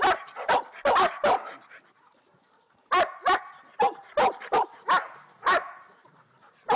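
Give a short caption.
Dogs barking and yipping during tug-of-war play, in four bursts of quick, sharp calls separated by short lulls.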